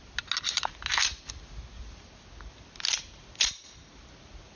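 Metallic clicks and clacks from a steel Tokarev TT-33 pistol being handled and its action worked: a quick run of small clicks, a louder clack about a second in, then two sharp clacks about half a second apart near three seconds.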